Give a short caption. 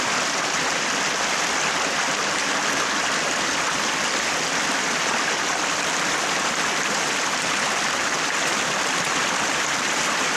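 Shallow rocky stream running steadily, with part of its flow channelled down a small sluice box and spilling into a plastic bucket. An even, unbroken rush of water.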